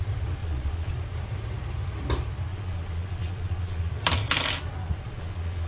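A few light clicks and clinks of small hard objects knocking on a workbench as a hand moves over it, with a short, louder cluster of clinks about four and a half seconds in. A steady low hum runs underneath.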